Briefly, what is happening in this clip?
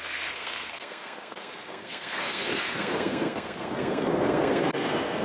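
Wind rushing over a camcorder's microphone, a noisy roar that swells and fades.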